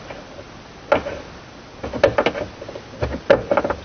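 Sharp plastic clicks and taps as a tool pries at the clip-on tab of a Lexus IS200t luggage compartment trim panel: one about a second in, then clusters of several clicks about two and three and a half seconds in.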